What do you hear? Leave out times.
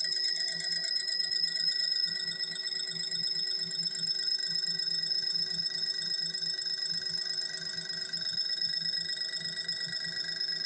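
Metal lathe running and turning a metal disc between centres.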